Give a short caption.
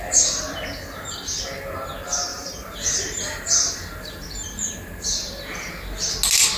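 Lovebirds chirping in an aviary: a scatter of short, high chirps and tweets.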